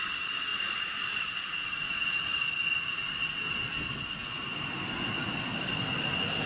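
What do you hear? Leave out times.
Lockheed C-5 Galaxy's four turbofan engines at takeoff power during the takeoff roll.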